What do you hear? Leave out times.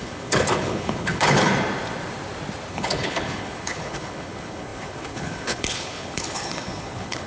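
A few scattered knocks and clinks from things being handled at the altar, one of the later clicks with a short bright ring, over quiet church room tone.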